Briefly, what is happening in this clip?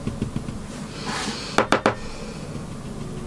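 Makeup items being handled at a desk: soft rustles and swishes.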